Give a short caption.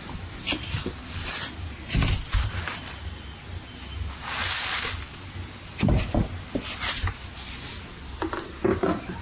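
A steady, high-pitched insect buzz in the background, with scattered light clicks and a few louder crinkling rustles.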